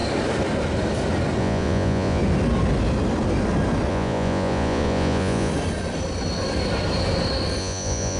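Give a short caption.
A heavy CSX freight train's covered hoppers and tank cars roll past close by, with a loud, steady noise of steel wheels on rail.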